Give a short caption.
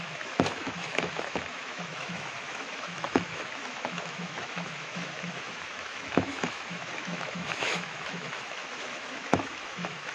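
Steady rain hissing.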